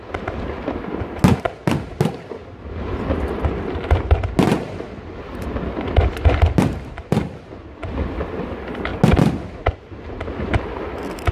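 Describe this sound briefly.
Aerial firework shells bursting in a continuous sequence.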